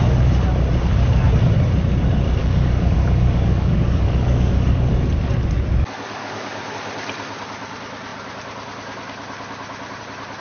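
Boat engine running underway, heard from on board, with water rushing past the hull and some wind on the microphone. About five and a half seconds in it stops at a sudden cut, and a quieter engine idles steadily.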